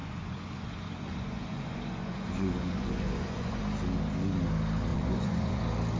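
Steady low hum of a motor vehicle's engine running nearby, growing louder about halfway through, over a background of traffic noise.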